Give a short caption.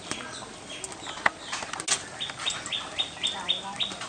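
A metal ladle clinking against a metal cooking pot.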